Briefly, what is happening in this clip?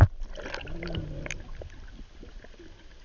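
Muffled underwater sound heard through a submerged camera: a steady low rumble of water moving around the camera.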